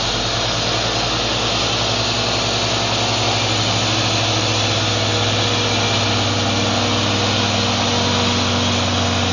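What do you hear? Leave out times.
Diesel engines of two Hino heavy trucks straining up a steep grade, one towing the other on a cable. The steady low engine drone grows louder as they come closer.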